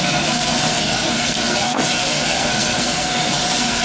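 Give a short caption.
Steady background hiss with a few light knocks and taps from hands and tools on the fondant and stone counter while fondant is smoothed over a cake.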